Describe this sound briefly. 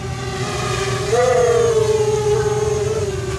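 Small quadcopter's electric motors and propellers whining, the pitch rising and falling as the throttle changes.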